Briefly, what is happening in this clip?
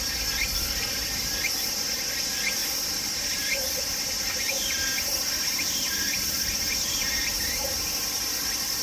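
Cicadas shrilling steadily, with runs of quick falling chirps over the drone. The uploader names the tsukutsukuboshi (Meimuna opalifera) among them.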